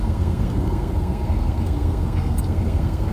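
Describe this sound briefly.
Steady low rumble of a parked SUV's idling engine, heard inside the cabin, with a few faint light clicks.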